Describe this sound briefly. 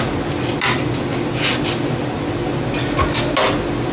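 Kitchen work with cookware.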